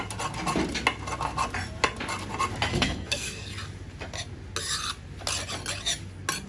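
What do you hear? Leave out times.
Wide steel chopping blade cutting flaky meat pastry on a marble board: many irregular sharp knocks of blade on stone, over a low steady hum.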